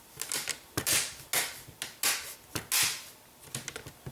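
Plastic screen bezel of an HP 15-bs laptop being pressed onto the display lid by hand, its clips snapping into place in a string of irregular sharp clicks.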